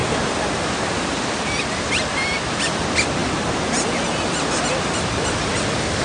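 Ocean surf washing and breaking on a beach, a steady rushing hiss. A few faint, brief high-pitched sounds come through it between about one and a half and three and a half seconds in.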